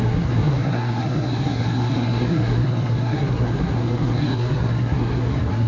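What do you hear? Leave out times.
DR1A-series diesel multiple unit heard from on board, pulling away from a station: its diesel engine gives a loud steady drone whose pitch shifts a few times as the train gathers speed.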